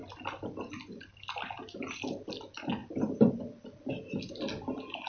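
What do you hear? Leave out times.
Wooden spatula stirring a thick agar-agar and coconut milk mixture in an aluminium pot as it comes to the boil: irregular sloshing and scraping strokes, one after another.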